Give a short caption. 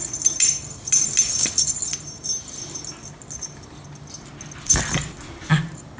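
A cat's metal collar jingling in several short bursts as the cat moves.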